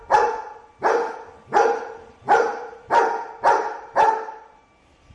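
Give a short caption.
Golden retriever barking at a robot vacuum cleaner.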